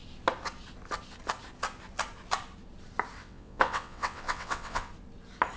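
Kitchen knife chopping a pile of fresh herbs (parsley, basil, tarragon and mint) on a wooden cutting board: a series of sharp knife strikes, about two to three a second.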